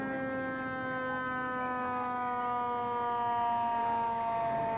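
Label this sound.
siren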